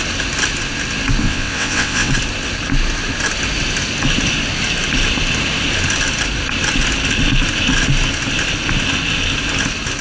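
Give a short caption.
Motorcycle ridden slowly over a rough, rocky dirt road, recorded from a camera on the bike: a low steady engine rumble with irregular thuds and knocks as the bike jolts over stones and ruts.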